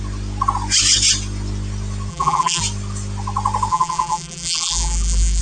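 Taiwan blue magpie giving harsh, rasping alarm calls at a snake on the ground. Three loud screechy calls, about a second in, near three seconds and near five seconds, come between lower buzzy rattling chatter, with a longer rattle in the middle.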